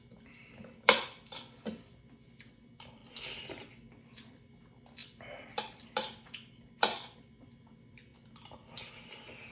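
Eating at the table: a metal spoon clicks sharply against a stainless steel bowl several times, scattered irregularly, with soft chewing and slurping noises in between.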